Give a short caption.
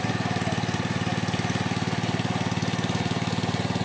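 Small engine-driven water pump running steadily at constant speed, drawing water up out of the pond.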